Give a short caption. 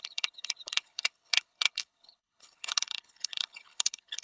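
Steel wood chisel, pushed by hand, shaving and scraping across a wooden flower carving.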